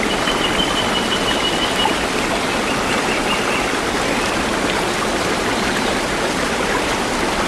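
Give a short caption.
Steady hissing background noise, like running water.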